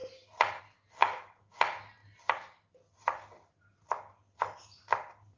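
Kitchen knife slicing garlic cloves on a wooden cutting board: about ten sharp knocks of the blade on the board, roughly one every two-thirds of a second.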